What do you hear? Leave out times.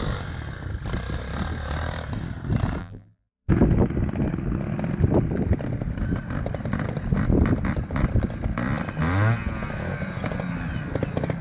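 Trials motorcycle engine blipping and revving up and down as the bike is ridden slowly over rocks, with clatter on the stone.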